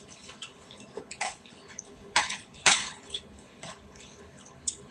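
Eating sounds at a table: a spoon and fork clicking and scraping against plates in scattered sharp clicks, the loudest two about two and a half and three seconds in, with chewing between.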